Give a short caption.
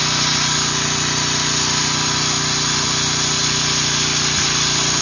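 Briggs & Stratton single-cylinder pressure-washer engine running steadily at governed full throttle with vegetable oil in place of motor oil, sounding smooth.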